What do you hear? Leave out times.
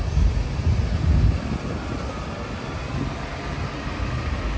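Road traffic: cars driving past, their engines and tyres making a steady low rumble.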